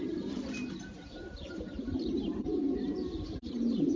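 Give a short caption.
Pigeons cooing repeatedly, a low burbling that keeps going.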